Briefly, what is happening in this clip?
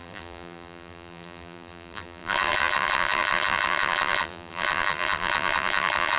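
Airsoft electric rifle firing on full auto.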